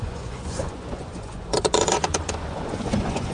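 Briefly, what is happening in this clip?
Jeep Gladiator crawling up a rock ledge off-road: a low, steady engine rumble.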